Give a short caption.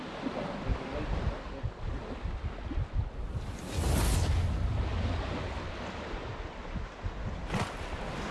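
Wind buffeting the microphone over waves washing onto a shingle beach.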